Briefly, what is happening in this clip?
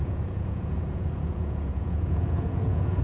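Cummins ISL9 diesel engine of a 2011 NABI 40-SFW transit bus, heard from inside at the rear seats, running with a steady low rumble. It grows louder.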